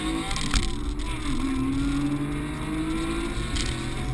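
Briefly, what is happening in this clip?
Porsche 718 4.0-litre flat-six engines accelerating hard, led by a straight-piped Cayman GT4 pulling away ahead.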